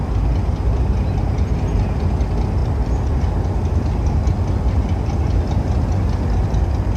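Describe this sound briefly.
Diesel locomotive rumbling low and steady in the distance, with a rapid, even high ticking over it.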